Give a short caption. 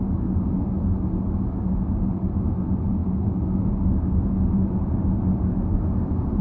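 Car cabin noise while driving: a steady low rumble of tyres and engine on the road.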